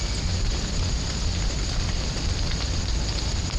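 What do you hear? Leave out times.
Light rain falling on woodland leaves and ground: a steady hiss with scattered single drips ticking through it.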